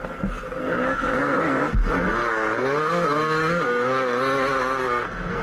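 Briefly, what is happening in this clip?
KTM 250 EXC two-stroke enduro motorcycle engine revving hard under load, its pitch climbing and dropping again and again as the throttle is worked.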